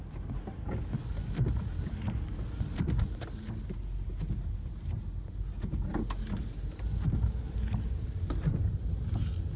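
Typhoon wind and rain heard from inside a car: a steady low rumble of wind against the car, with scattered sharp taps of rain on the body and glass.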